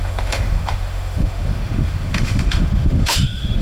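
A few light sharp clicks, then one loud sharp crack about three seconds in, followed by a brief metallic ringing tone.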